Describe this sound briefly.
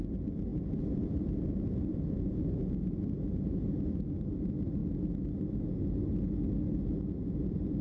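Boeing 757-200's engines at takeoff thrust, heard inside the cabin from a window seat behind the wing: a steady low rumble through the takeoff roll and liftoff.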